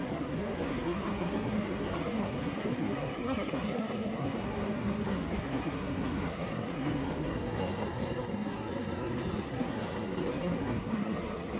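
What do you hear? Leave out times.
Container freight train rolling past at speed, its wagons and wheels making a steady rumble.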